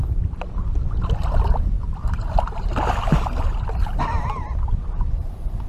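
Water splashing as a blue catfish is released over the side of a boat and thrashes at the surface, most strongly about three seconds in, over a steady low rumble. A short warbling call is heard about four and a half seconds in.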